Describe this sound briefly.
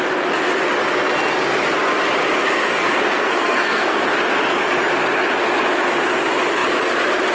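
Lionel O-gauge model of a Pennsylvania Railroad Centipede diesel locomotive running along the layout's track, making a steady rumble of motors and wheels on the rails.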